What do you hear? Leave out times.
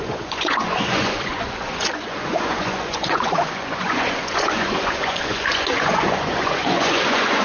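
Canoe paddle strokes in the sea.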